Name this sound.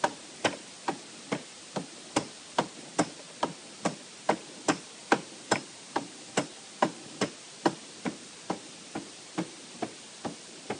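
clock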